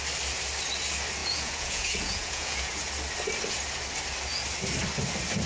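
Light rain falling on tree leaves, heard as a faint even hiss over a steady low rumble, with a few short bird chirps scattered through it.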